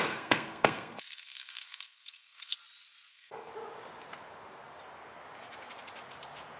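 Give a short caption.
Green sand being rammed into a wooden moulding flask with a wooden block.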